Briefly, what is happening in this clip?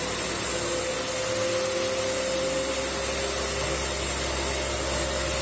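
3D-printed axial flux brushless DC motor spinning a propeller.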